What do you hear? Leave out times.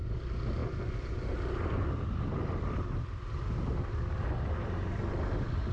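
Motorbike running steadily along a road, with the engine and a heavy rush of wind over the microphone.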